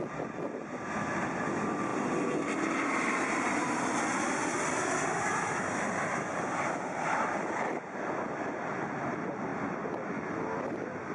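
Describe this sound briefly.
Airbus A380-800's four Rolls-Royce Trent 900 turbofans at takeoff thrust as the aircraft rolls, lifts off and climbs past.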